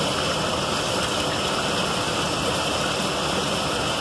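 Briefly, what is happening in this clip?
Tap water running steadily from a faucet and splashing into a stainless steel sink basin.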